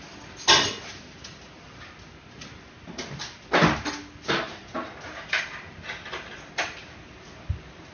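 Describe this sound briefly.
Irregular taps, clicks and knocks of a tablet being handled and stood up against a plastic toy hockey rink.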